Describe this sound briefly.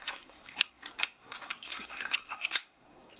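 Close-up chewing of sauce-glazed fried chicken: wet, sticky mouth smacks and clicks at an irregular pace.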